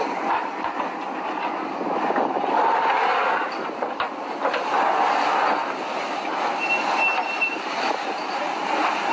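Steady mechanical noise of a fishing trawler's engine and deck machinery at work. A few short high beeps repeat about six and a half seconds in and again near the end.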